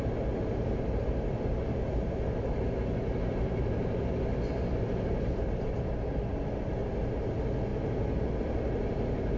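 Semi truck's engine and tyre noise at highway cruising speed, heard from inside the cab as a steady low drone.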